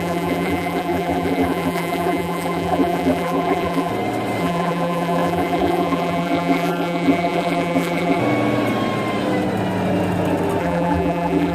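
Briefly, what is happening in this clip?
International 3588 2+2 tractor's six-cylinder turbo diesel running steadily under load, pulling a disc through corn stubble, with a steady whine over the engine drone.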